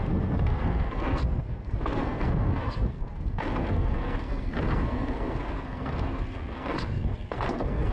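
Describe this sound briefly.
Mountain bike riding down a dirt trail: tyres rolling over packed earth and wind buffeting the camera microphone, with sharp knocks and rattles from the bike over bumps.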